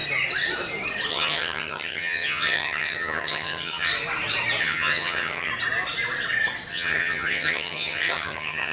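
White-rumped shamas singing in competition, several birds at once. The result is a dense, unbroken stream of overlapping loud whistles and quick falling notes.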